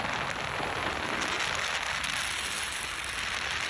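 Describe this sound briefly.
Steady rushing hiss of a car's tyres on snow- and slush-covered road, with wind noise, heard while driving.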